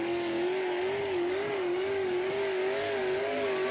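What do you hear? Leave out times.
5,000 lb modified pulling tractor's engine running hard at high revs as the tractor launches and pulls the sled.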